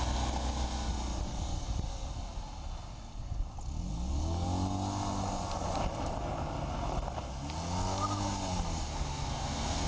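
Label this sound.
car engine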